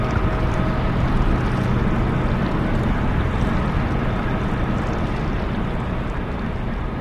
Dunkerque Braek Arcelor coke steel - DK Braek Arcelor coke steel
Dunkerque, Digue du Braek, opposite the Arcelor coking plant and oxygen steel plant. 2 x Behringer B2 Pro, EMU 1616m.